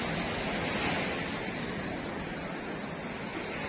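Sea waves washing onto a beach, a steady rush of surf that swells a little about a second in.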